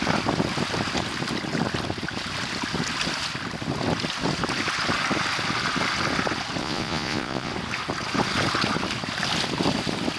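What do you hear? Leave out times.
Water rushing and splashing against the hulls of a Hobie Tandem Island sailing trimaran running downwind through choppy waves, with wind buffeting the microphone.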